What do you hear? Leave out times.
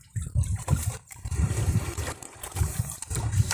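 Water dripping and splashing off a wet fishing net, with fish meshed in it, as it is hauled hand over hand into a wooden boat, with short crackles and drips throughout. An uneven low rumble comes and goes underneath.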